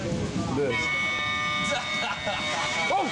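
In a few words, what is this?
toy trumpet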